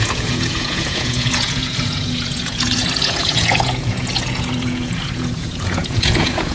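Water poured from a plastic pitcher into a cardboard milk carton, a steady trickling splash as the carton fills. A single sharp knock near the end.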